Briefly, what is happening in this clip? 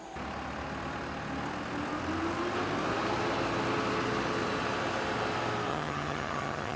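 A vehicle engine runs over a steady low rumble.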